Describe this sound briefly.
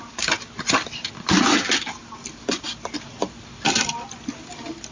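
Irregular crinkling and sharp crackles from potato chips and their packaging being handled.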